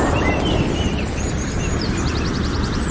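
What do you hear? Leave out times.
Small birds chirping, with short curved calls and a couple of quick trills, over a steady low rushing noise.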